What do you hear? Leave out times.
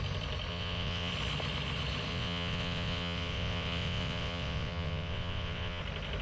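2004 Ford F-250 pickup's engine idling steadily.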